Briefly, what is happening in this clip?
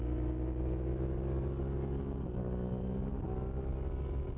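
Ducati 916 superbike's V-twin engine at racing speed, revving up hard through the gears and dropping in pitch as it slows for corners, several times over, under a steady rush of wind.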